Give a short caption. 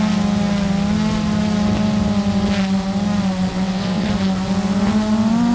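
Blade 350 QX quadcopter's brushless motors and propellers buzzing steadily, close to its onboard camera.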